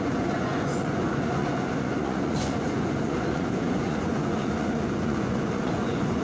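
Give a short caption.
Seoul Subway Line 5 electric train running at speed, heard from inside the passenger car: a steady running noise of wheels on rail and traction motors that stays level throughout.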